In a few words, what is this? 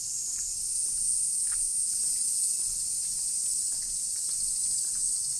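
cicadas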